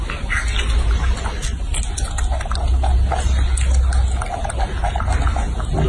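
Baby macaque chewing and smacking wetly on a peeled orange: a run of short, crackly clicks over a steady low rumble. A brief low vocal sound comes near the end.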